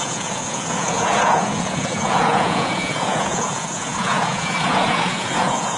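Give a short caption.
Military transport helicopter running, its rotor and turbine engines giving a steady rush with an uneven pulsing beat.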